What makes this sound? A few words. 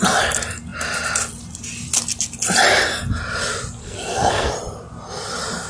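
breathing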